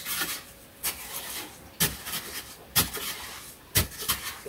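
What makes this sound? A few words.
tapping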